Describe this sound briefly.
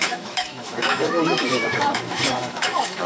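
Metal spatula and scraper scraping and clacking on a flat-top griddle as fried noodles are scooped up, over a light sizzle.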